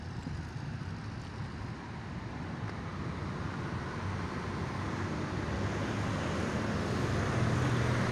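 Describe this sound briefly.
Street traffic from passing cars and motorcycles.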